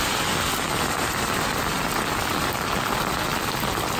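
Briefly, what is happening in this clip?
Heavy rain pouring onto a wet street and pavement: a dense, steady hiss.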